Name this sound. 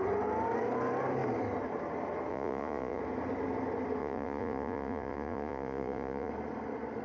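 motorcycle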